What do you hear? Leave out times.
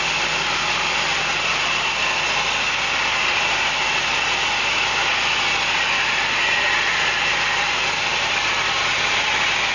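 Band sawmill running steadily, its blade ripping lengthwise through a large mahogany log.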